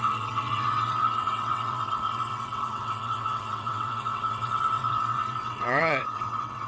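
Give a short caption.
Fieldpiece refrigerant vacuum pump running steadily, a low hum under a steady high whine, as it begins evacuating a heat pump line set.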